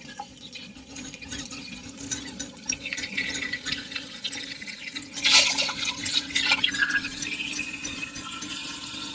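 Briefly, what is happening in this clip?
Hot oil sizzling and crackling around a dough bowl deep-frying slowly in a pan.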